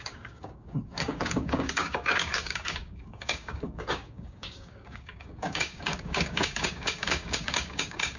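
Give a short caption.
Socket ratchet clicking in three quick runs with short pauses, working the mounting bolts of a car's air-conditioning compressor.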